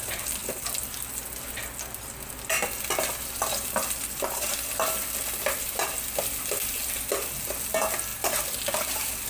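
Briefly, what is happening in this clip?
Sliced onions with ginger and garlic sizzling in hot oil in a stainless steel pan.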